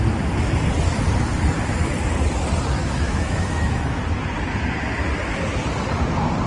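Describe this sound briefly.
City street traffic with motor vehicles driving past.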